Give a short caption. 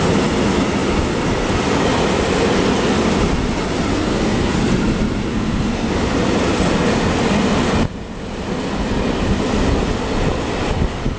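Electric locomotive and a long freight train passing close by at speed: a steady loud rumble and clatter of wagon wheels on the rails.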